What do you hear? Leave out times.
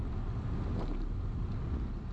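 Steady rush of wind buffeting the microphone of a camera riding on a moving bicycle, mixed with the rolling noise of the ride.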